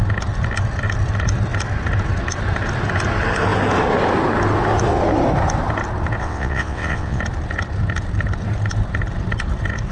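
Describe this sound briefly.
Steady wind and road rumble from riding a bicycle, with frequent small rattles and clicks from the bike.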